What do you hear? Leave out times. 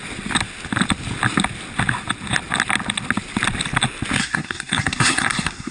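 Edges scraping and hissing across groomed snow during a downhill run, in irregular surges as the rider turns.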